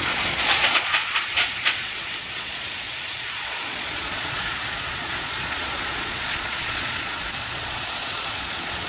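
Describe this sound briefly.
Garden hose spraying water onto potted plants: a steady hiss of spray with water splashing on leaves and soil.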